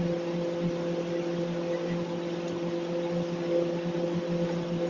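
A steady, faint hum with a low hiss underneath, unchanging throughout; no distinct scissor snips stand out above it.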